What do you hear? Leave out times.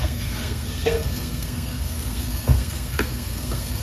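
Steaks sizzling on a hot cooking stone, with scattered light clicks and taps.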